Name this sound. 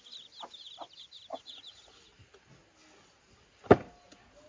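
chicken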